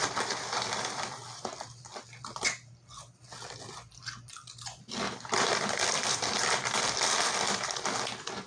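Potato chips being crunched and chewed close to the microphone, a dense crackling that grows louder about halfway through.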